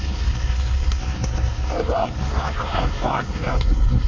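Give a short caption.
Wind buffeting the microphone with a steady low rumble.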